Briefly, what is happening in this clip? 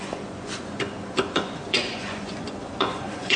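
Metal clinking and knocking as a new rear lower engine mount and its bolt are worked into place by hand under the car.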